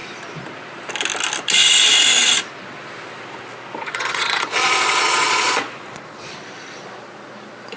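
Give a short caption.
Rotary telephone dials being pulled round and whirring back to rest, digit after digit.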